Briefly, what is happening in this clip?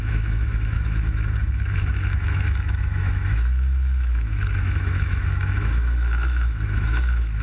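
Arctic Cat snowmobile running as it rides along: a steady loud low drone with a higher whine over it.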